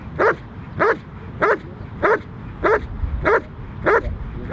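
A dog barking steadily and rhythmically at a protection helper, about one and a half barks a second, all evenly spaced and equally loud: the hold-and-bark of IGP protection work, where the dog holds the helper at bay by barking without biting.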